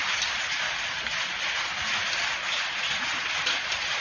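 Steady faint hiss with a few light handling clicks, and a soft tap about three and a half seconds in as the smartphone is laid down on a silicone work mat.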